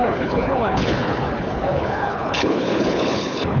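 Two sharp firework bangs, about a second in and again about two and a half seconds in, over a crowd shouting in the street.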